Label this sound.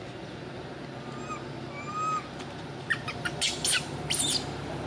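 monkey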